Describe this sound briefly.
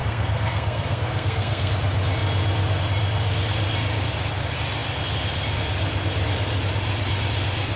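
Freight train with BNSF diesel locomotives pulling covered hopper cars rolls past.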